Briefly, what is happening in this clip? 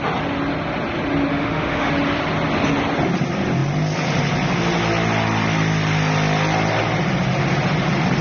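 QT10-15D automatic concrete hollow block making machine running in production: a loud, dense, steady mechanical clatter and rumble.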